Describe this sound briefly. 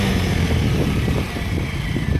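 Motorcycle engine revving.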